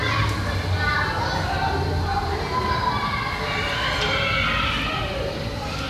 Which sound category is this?
Soundscapes > Urban